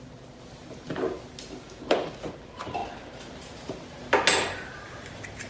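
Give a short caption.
A few short, faint clicks and knocks of small plastic engine-bay parts being handled and pressed into place.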